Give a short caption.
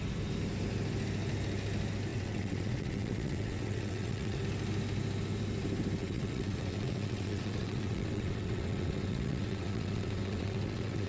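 Robinson R66 turbine helicopter in flight, heard from inside the cabin: a steady, unbroken drone of the rotor and turbine with a strong low hum.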